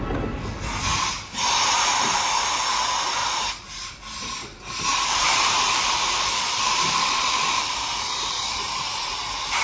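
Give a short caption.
Steady hissing spray of toy fire extinguishers in an interactive fire-rescue game as they are aimed at the screen.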